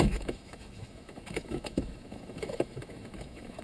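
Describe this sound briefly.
Plastic dash trim around the ignition cylinder of a 3rd-generation Toyota 4Runner being handled and pressed into place with gloved hands.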